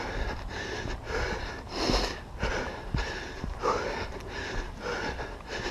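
A person breathing hard in a steady rhythm, about two breaths a second, over a steady low rumble.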